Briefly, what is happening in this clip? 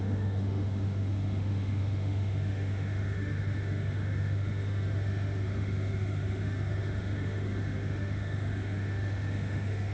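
Old rice mill's machinery running, driven by flat belts from a stationary engine.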